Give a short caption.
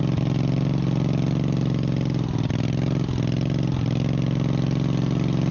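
Wheel Horse garden tractor's engine running at a steady speed.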